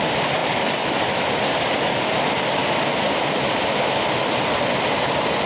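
Small waterfall spilling down sloping rock slabs: a steady, even rush of falling water, the waterfall's hum.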